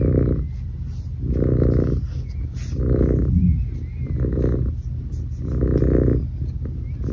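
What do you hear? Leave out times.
Domestic cat purring steadily close up.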